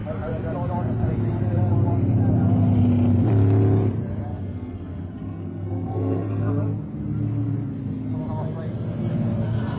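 Engines of several racing stock cars passing in a group, their pitch rising and falling with engine speed as they go by. Loudest about three to four seconds in, easing off around five seconds, then building again.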